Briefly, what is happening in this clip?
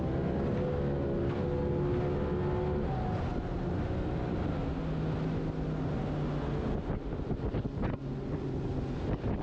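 Yamaha 70 hp two-stroke outboard running at speed, its pitch stepping and gliding up and down several times as the throttle changes. Wind buffets the microphone.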